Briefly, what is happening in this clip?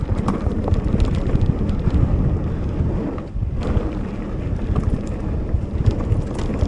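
Mountain bike rolling along a dirt singletrack: steady tyre and trail noise that rises and falls with the terrain, with wind on the microphone.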